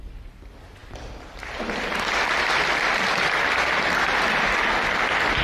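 Audience applauding. A quiet pause is followed, about a second in, by clapping that builds quickly, holds steady and begins to fade near the end.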